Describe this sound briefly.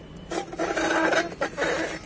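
Firecracker going off under an upturned steel tumbler.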